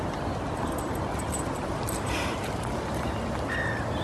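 A horse's hooves stepping on soft paddock dirt as it walks up to the fence, a few light strikes over a steady low rumble.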